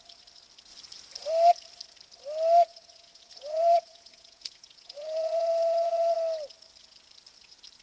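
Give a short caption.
Cupped-hands whistle: a man blowing into his clasped hands to make a pure whistled tone.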